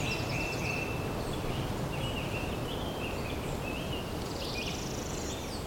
Missouri, USA - Two cows and birds in the woods in Missouri
Encounter with two cows in the wood in Missouri, USA. Birds are singing. Sound recorded by a MS setup Schoeps CCM41+CCM8 Sound Devices 788T recorder with CL8 MS is encoded in STEREO Left-Right recorded in may 2013 in Missouri, USA.